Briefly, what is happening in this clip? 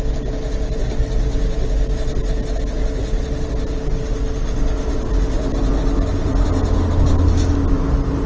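Grey Polychromos coloured pencil rubbing over paper as it shades, a soft steady scratching of the pencil tip on the page.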